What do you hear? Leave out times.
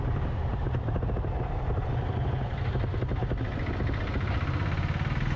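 Steady engine and wind rumble of a motorcycle riding through city traffic.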